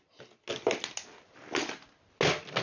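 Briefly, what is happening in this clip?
Partly filled plastic water bottle being flipped over and over onto a wooden surface: a dozen or so sharp thuds and clatters with gaps between, and the plastic crinkling as it is handled.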